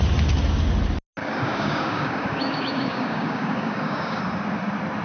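Outdoor street ambience: a steady hiss of distant road traffic, breaking off for a moment about a second in. Two short high chirps sound in the middle.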